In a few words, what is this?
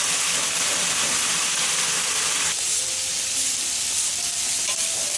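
cooking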